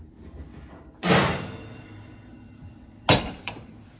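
A kitchen oven being opened and a metal baking tray taken out, with a clatter that rings on briefly about a second in. The oven door then bangs shut a little after three seconds in, followed by a lighter knock.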